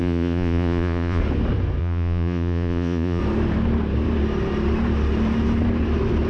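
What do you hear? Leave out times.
Yamaha Ténéré 700 parallel-twin engine running on a dirt trail under changing throttle, its note rising and falling with speed and gear changes. Heard from the rider's helmet camera, with wind and tyre noise under it.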